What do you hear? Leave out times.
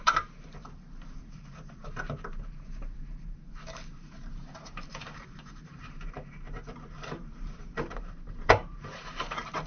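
Gloved hands rubbing and scratching on wires and the sheet-metal housing of a Broan 114 heater.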